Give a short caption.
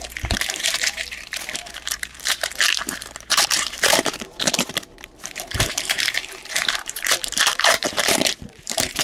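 Foil trading-card pack wrappers crinkling and tearing as packs are opened by hand, in irregular bursts.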